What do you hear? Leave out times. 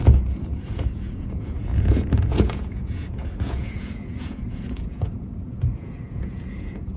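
Small soft plastic squishy toy figures handled close up: faint rubbing and squeezing, with scattered light taps and clicks as they are pressed together and set down on a tabletop.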